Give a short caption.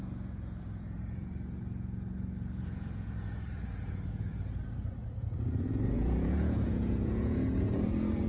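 Polaris 850 ATV engine running steadily.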